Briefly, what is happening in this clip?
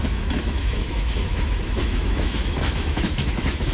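Norfolk Southern freight train rolling past close by: a steady, heavy rumble with the wheels clacking over rail joints.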